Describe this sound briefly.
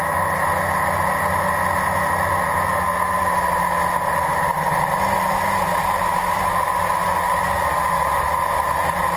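Blade 350 QX quadcopter's brushless motors and propellers whining steadily, heard loud and close from the camera on the craft.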